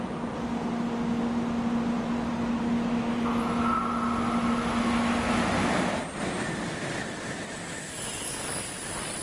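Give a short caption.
JR West 500 series Shinkansen running through the station at speed.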